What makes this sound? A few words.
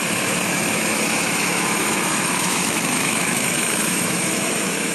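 go-kart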